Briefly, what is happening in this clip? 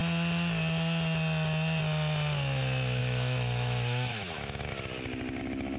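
Chainsaw running at high revs through wood.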